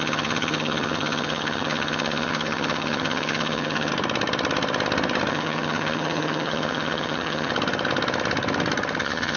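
Two-wheel power tiller's diesel engine running steadily under load as its cage wheels churn through deep paddy mud, with a rapid, even run of firing pulses.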